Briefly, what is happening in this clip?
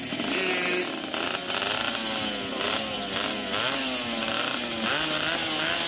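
Two-stroke drag motorcycle engines being revved hard and repeatedly, their pitch rising and falling in quick throttle blips. Several engines overlap.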